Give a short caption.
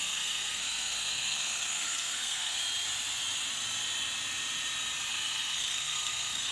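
Corded rotary polisher whining steadily as its foam pad buffs car paint during paint correction.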